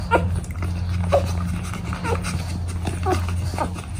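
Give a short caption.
Newborn puppies squeaking and whimpering while they nurse.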